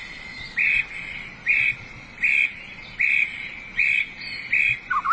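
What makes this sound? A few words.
squawking call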